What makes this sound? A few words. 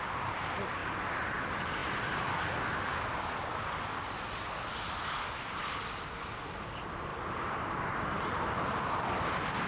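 jet engine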